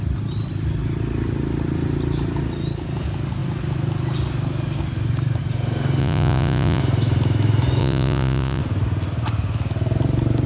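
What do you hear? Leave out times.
Porcupine chewing a piece of papaya, over a steady low rumble, with a few short high chirps.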